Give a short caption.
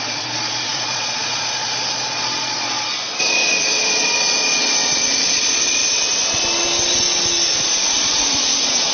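Power saw cutting plywood sheet, a loud, steady noisy whine.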